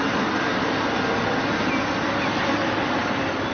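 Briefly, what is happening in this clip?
Caterpillar 6015B hydraulic mining excavator running steadily while tipping a bucket of sand into an articulated dump truck: a constant diesel engine hum under a dense rushing noise.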